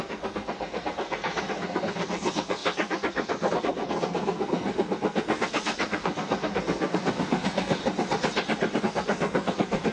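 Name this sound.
steam locomotive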